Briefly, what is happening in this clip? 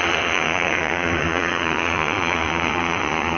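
Railway track ballast cleaning machine working: its engines, excavating chain and spoil conveyor make a steady, dense mechanical noise while dirt and stones are thrown off the side.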